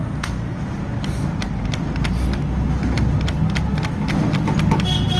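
Sharp metal clicks and ticks, about two or three a second and unevenly spaced, as a key blank gripped in locking pliers is rocked and turned inside a Ford Figo lock cylinder to raise impression marks on the blade. A steady low hum runs underneath.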